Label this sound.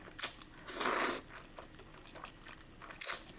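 noodle slurping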